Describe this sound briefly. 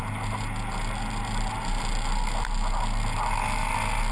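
Polaris RZR 800 side-by-side's twin-cylinder engine running under way, its pitch stepping up and down with the throttle, heard from the vehicle itself. Frequent short knocks and rattles come through it from the machine jolting over the track.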